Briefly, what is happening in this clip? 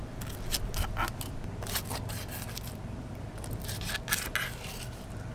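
Dexter 7-inch fillet knife slicing over a red snapper's rib cage, with a run of irregular small snaps and crackles as the blade crosses the ribs and pin bones, over a steady low hum.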